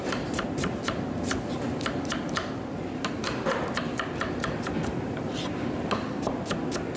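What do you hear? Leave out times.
Chef's knife rapidly chopping onion on a plastic cutting board.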